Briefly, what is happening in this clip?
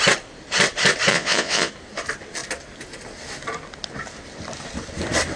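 Airsoft fire.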